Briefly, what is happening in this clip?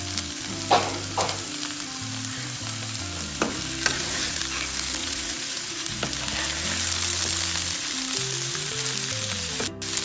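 Catfish steaks and kroeung paste sizzling in hot oil in a nonstick frying pan, stirred with a metal spatula. Now and then there is a sharper scrape or clink of the spatula against the pan.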